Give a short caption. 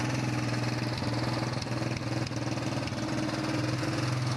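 Honda CG-125's single-cylinder four-stroke engine idling steadily. It has a light tappet tick because the valve clearances were deliberately left loose on the freshly rebuilt engine with its new piston.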